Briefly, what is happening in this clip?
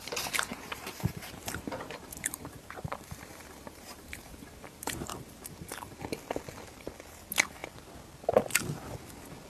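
Close-miked eating sounds of a person eating soft, layered crêpe cake: chewing, lip smacks and wet mouth clicks at irregular intervals, with now and then a tap of a metal spoon.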